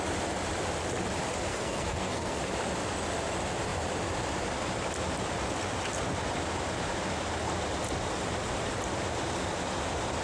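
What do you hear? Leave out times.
Shallow river water flowing over a pebbly riffle: a steady rushing.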